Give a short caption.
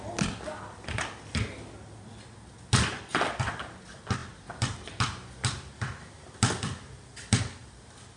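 Basketball bouncing on a concrete driveway.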